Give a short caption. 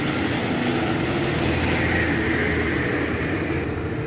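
Passenger bus engine running steadily as the bus drives slowly past close by, a low hum under road noise.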